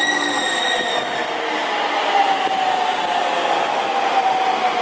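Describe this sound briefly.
Electric commuter trains at a station platform: a falling motor whine as a train slows.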